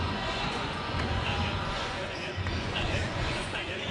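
Indistinct voices and chatter in a basketball hall, with low thumps of basketballs bouncing on the wooden court at uneven intervals.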